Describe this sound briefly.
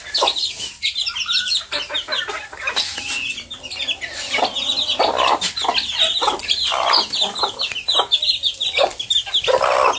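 Hens clucking among a brood of chicks, whose short high peeps run on almost without a break.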